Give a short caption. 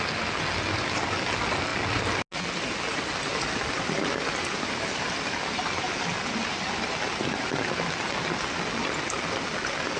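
Steady heavy rain falling on wet pavement, an even hiss with scattered drip ticks.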